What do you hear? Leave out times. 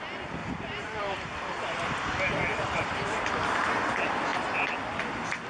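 Outdoor voices of players and spectators calling and chattering.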